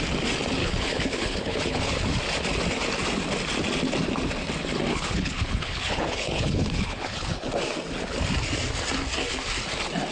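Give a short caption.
Mountain bike riding down a rough dirt singletrack: a steady rush of tyres rolling over dirt and rock, with scattered knocks and rattles from the bike over bumps.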